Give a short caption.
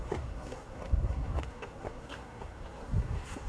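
A person chewing mouthfuls of crispy pork dinakdakan with rice: steady chewing with sharp crunchy clicks scattered through it.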